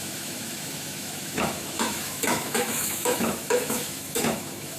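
Metal spatula stirring and scraping a spiced peanut-and-onion mixture around a stainless steel kadai, over a steady sizzle of frying. From about a second and a half in the scrapes come quickly, two or three a second.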